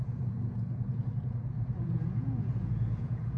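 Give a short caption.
A steady low mechanical hum, like a motor running, throughout, with a few light plastic clicks as a plastic gelatin cup's lid is picked at and worked open.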